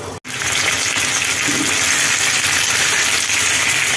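Tandoori-marinated chicken leg frying in butter in a non-stick pan: a steady crackling sizzle that starts abruptly about half a second in.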